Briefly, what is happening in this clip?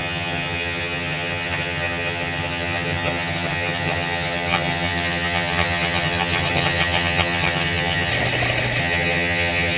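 Small electric motors and plastic gearing of a LEGO Technic motorized excavator whirring steadily, with a faint ratcheting clatter.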